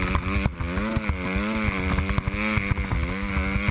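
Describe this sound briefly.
Dirt bike engine running under way, its revs rising and falling over and over as the throttle is worked.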